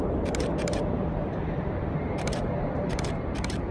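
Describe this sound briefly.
GE90 jet engines of a Boeing 777-300ER on final approach heard from a distance.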